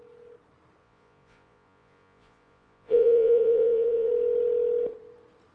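Ringback tone of an outgoing call on the original iPhone, ringing while the call waits to be answered. The faint tail of one ring ends just after the start, then one steady ring of about two seconds comes about three seconds in.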